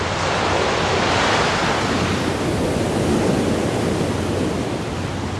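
A wave breaking and washing up the shore, swelling about half a second in and fading toward the end, over a faint steady low hum.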